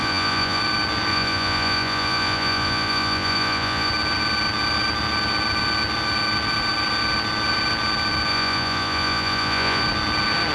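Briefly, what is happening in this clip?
Piper Cherokee's piston engine and propeller droning steadily in flight, heard inside the cabin, with several steady high-pitched whine tones over the drone.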